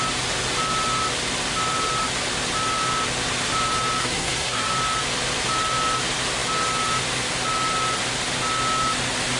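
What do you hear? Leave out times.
Heavy diesel road machinery, the CAT cold-in-place recycling milling machine and the paver, running steadily.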